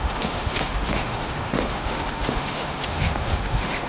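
Irregular footsteps and light thuds from someone dancing on grass, about one or two a second, over a steady outdoor hiss.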